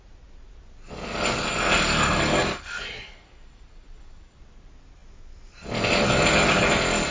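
A person snoring loudly: two long snores, each lasting about a second and a half and coming about four and a half seconds apart, each trailing off into a softer breath.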